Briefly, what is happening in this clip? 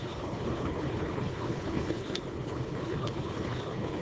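Steady rushing roar of a homemade wood-fed foundry furnace burning under forced air from its blower, flame jetting out through the lid.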